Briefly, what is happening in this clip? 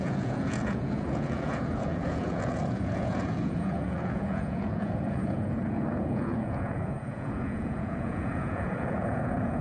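Jet noise from a McDonnell Douglas F-15C Eagle's twin Pratt & Whitney F100 turbofans as it flies past.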